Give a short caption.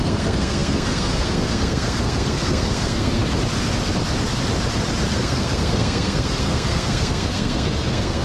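Wind rushing over the microphone on a Kawasaki Z900RS ridden at speed on track, with the bike's 948 cc inline-four engine running steadily underneath.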